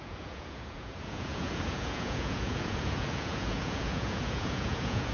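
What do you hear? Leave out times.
Waterfall and the whitewater below it.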